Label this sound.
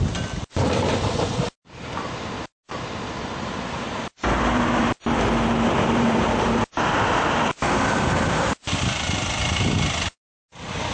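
traffic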